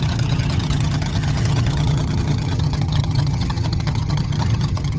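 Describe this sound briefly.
Engines of custom hot-rod trucks running on a street: a steady, loud, deep rumble.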